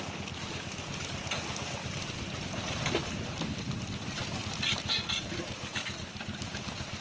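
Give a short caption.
Water splashing as a dense mass of fish thrashes in a shallow net enclosure, a steady rain-like patter. A few louder splashes stand out from fish being handled and dropped into metal trays.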